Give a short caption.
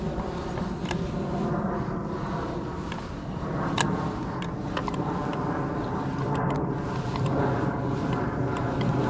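Bow-mounted electric trolling motor humming steadily, with a few light clicks over it.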